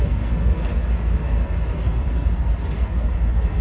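Freight train of tank wagons rolling away over the rails, a steady low rumble.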